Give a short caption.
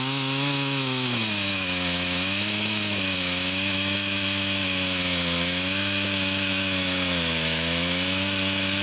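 STIHL MS 260 two-stroke chainsaw running under load while cutting through a log, its engine pitch rising and falling in waves as the chain bites.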